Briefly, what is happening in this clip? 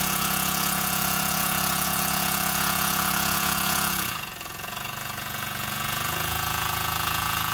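Mamod-style model steam engine running fast under steam with a steady buzz and hiss.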